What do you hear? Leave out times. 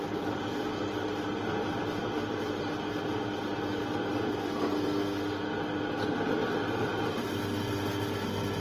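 Pillar drill press running steadily with a low electric-motor hum while its bit is fed by hand into a steel tube clamped in a machine vise.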